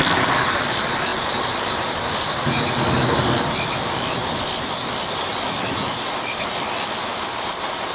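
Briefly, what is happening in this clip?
Frogs croaking in a steady, repeating chorus over a continuous bed of night rain on a tin roof.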